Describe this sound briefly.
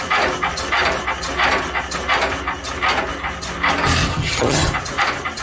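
International hit-and-miss stationary engine, modified, running under no load.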